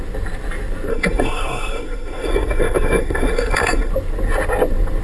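Knocks and clanks of a small boat coming alongside a floating dock, the loudest a single sharp knock near the end, with a short wavering squeak about one and a half seconds in, over a low steady rumble.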